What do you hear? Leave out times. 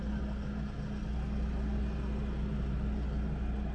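Landini Rex 3-080F tractor's diesel engine idling steadily, a low even drone with no change in speed.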